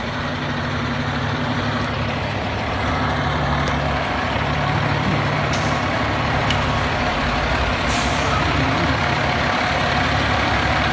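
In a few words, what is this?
fire truck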